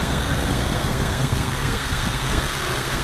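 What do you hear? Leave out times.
Hexacopter drone's motors and propellers running loud, heard from the camera on board as it settles onto the ground.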